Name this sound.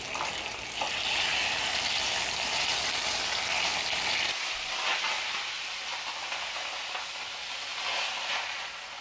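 frying pan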